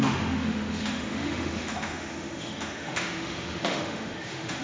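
Table tennis ball clicking off paddles and the table during play, about eight sharp pings at uneven spacing.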